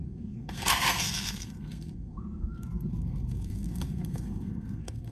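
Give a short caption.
Small decorative stones clicking and rattling off a plastic scoop onto a potted succulent's soil. There are a few sharp clicks.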